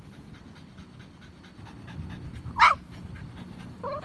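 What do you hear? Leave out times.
A dog panting steadily.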